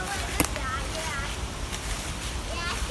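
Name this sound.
footsteps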